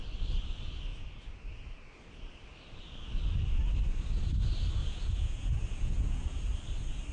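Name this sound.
wind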